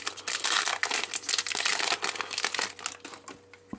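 Crinkling of a Pokémon booster pack's foil wrapper as the pack is opened and the cards are pulled out, dying away about three seconds in, with a single light tap near the end.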